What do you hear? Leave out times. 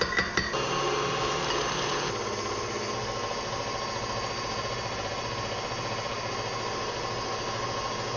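KitchenAid stand mixer running steadily with its wire whip beating butter and frosting.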